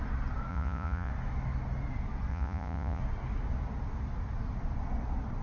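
Steady low rumble of street traffic, with a faint short rising whine about half a second in.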